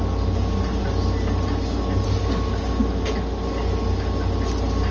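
Steady machine hum from the inhalation-therapy equipment filling the cat's cage with mist, with a few faint clicks.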